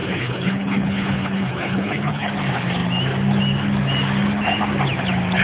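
A Rottweiler cross and a German Shepherd growling low and steadily in long stretches while they pull against each other on a rope tug toy.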